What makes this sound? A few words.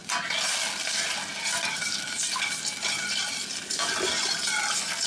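stirring spoon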